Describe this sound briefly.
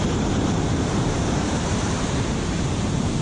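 Ocean surf washing on the beach, with wind buffeting the microphone.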